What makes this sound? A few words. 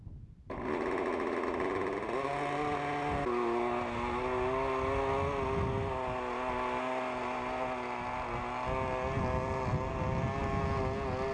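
model aircraft engine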